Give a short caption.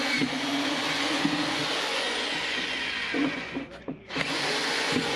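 Corded electric drill running as it bores holes through the bottom of a plastic battery box.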